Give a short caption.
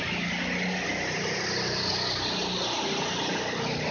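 John Deere 8345R tractor's diesel engine running steadily under load, together with the grinding of a Bugnot OBL'X 2720 stone crusher's rotor breaking up stones in the soil.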